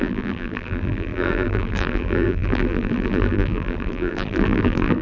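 Santa Cruz Hightower mountain bike being ridden down a dirt trail: wind on the microphone and the tyres rumbling over the ground, with frequent clicks and rattles from the bike over bumps.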